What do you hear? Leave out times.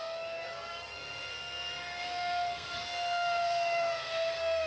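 Electric motor and pusher propeller of a foam RC park jet whining in flight: one steady tone with overtones.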